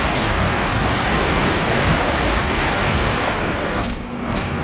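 A CRH380-series high-speed train passing at speed: a loud, steady rush of air and wheels. The sound drops and changes abruptly about four seconds in.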